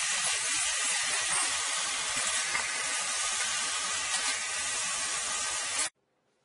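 Stir-fry of chicken and vegetables sizzling loudly and steadily in a hot wok, with a metal spatula scraping and clicking against the pan. It cuts off suddenly about five and a half seconds in.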